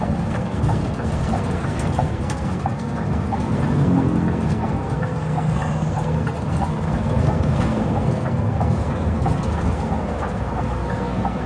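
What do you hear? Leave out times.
Interior sound of a Scania K360 IB coach on the move: its rear-mounted diesel engine running steadily, with road noise and small ticks and rattles in the cabin.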